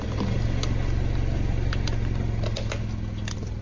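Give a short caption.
A car tyre rolling over and crushing packaged snacks and a plastic toy truck: several bursts of crunching, crackling and snapping.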